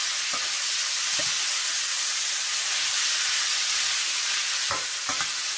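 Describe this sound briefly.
Diced chicken and onions sizzling in a stainless steel frying pan, with a metal spatula scraping and clicking against the pan now and then as it is stirred.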